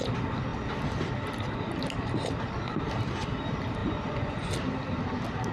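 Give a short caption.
Close-up chewing of food, with a plastic spoon clicking and scraping against a plastic food container.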